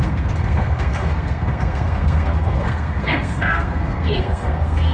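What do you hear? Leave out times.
Airport people-mover tram heard from inside the car as it pulls away and picks up speed.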